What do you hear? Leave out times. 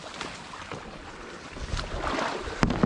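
Footsteps in waders sloshing through shallow marsh water, with cattail stalks rustling and brushing against the body in a surge at each step.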